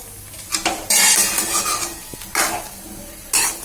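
Metal ladle stirring chicken in a watery masala gravy in an aluminium kadai, scraping and knocking against the pan in a few separate strokes, loudest about a second in.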